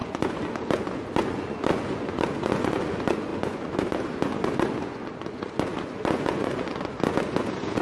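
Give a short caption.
Aerial fireworks display.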